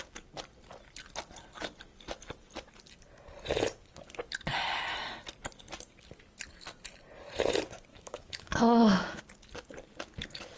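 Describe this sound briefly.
Close-miked eating: crisp crunching bites of napa cabbage kimchi and chewing, with noodle slurps.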